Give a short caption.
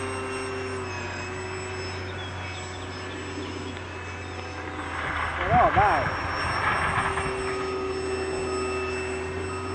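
Distant electric RC flying-wing model in flight: its Sunnysky X2208 brushless motor and 8x3.8 APC propeller giving a steady whine whose pitch shifts a few times with the throttle.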